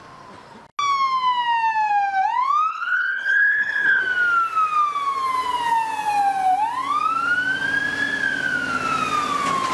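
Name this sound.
siren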